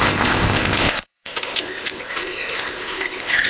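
Metallic foil gift wrap being picked at and torn open by hand, crinkling with sharp crackles and clicks. The sound cuts out completely for a moment about half a second in.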